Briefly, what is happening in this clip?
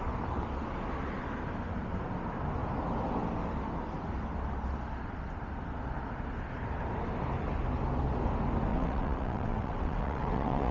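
Steady city street traffic.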